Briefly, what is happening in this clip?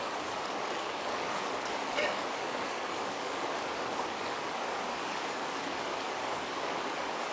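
Steady rainfall.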